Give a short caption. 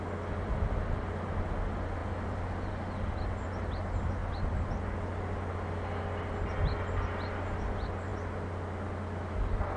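Outdoor ambience: a steady low hum of distant traffic and machinery, with small birds chirping in short, high calls in several brief clusters.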